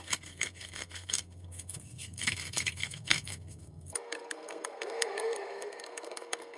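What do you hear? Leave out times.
A wooden spoon stirring and scraping a cherry tomato marinade in a stainless steel bowl.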